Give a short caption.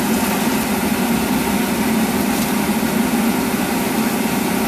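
A Tesla's climate system running in dog mode, its fan a steady hum in the closed cabin as it keeps cooling the car.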